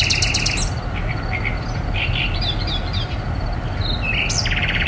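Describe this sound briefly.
Nightingale singing in short phrases separated by pauses, several phrases fast runs of repeated notes, over a steady low background rumble.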